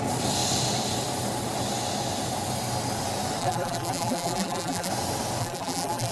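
Spindle sander running steadily, its sanding drum hissing against the wooden propeller hub held to it; the hiss brightens about half a second in as the wood is pressed on.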